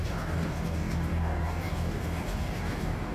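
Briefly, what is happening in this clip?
Steady low mechanical hum over an even background noise, as of workshop machinery running, with no sharp events.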